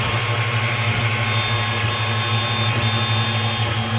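TEVO Tornado 3D printer running while printing: a steady hum from its cooling fans, with high stepper-motor whine tones that cut in and change every second or so as the print head moves.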